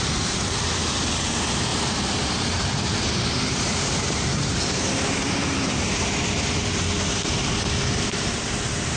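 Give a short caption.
Steady rushing noise of fountain water splashing, mixed with wind buffeting the microphone.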